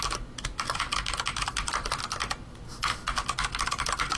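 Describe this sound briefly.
Continuous fast typing on a Filco Majestouch TKL mechanical keyboard with Cherry MX Brown tactile switches and ABS keycaps.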